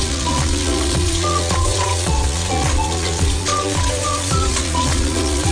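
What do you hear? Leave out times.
Diced bell pepper, carrots and potatoes sizzling as they fry in oil in a stainless steel pot, stirred now and then with a metal spoon.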